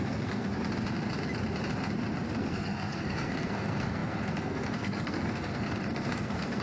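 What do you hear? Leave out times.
Many classic racing motorcycles running at once, a loud, steady mass of engine noise.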